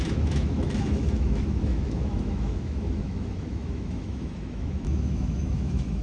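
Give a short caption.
Electric multiple unit heard from inside a passenger car while running: a steady low rumble of wheels on rail.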